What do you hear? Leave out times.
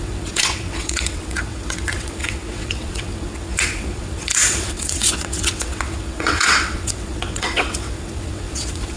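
Slime squeezed and stretched by hand, making wet, sticky clicks and pops as it pulls apart and air pockets burst, with quieter squishing between a handful of sharper pops.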